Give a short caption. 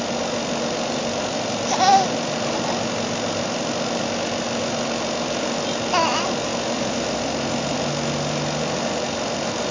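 A steady mechanical drone with hiss.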